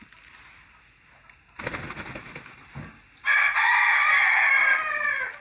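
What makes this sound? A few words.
rooster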